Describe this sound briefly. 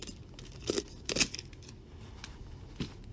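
Scissors cutting the packing tape on a cardboard box and the cardboard being handled and pulled open: an irregular string of sharp snips, scrapes and rustles, over a steady low background hum.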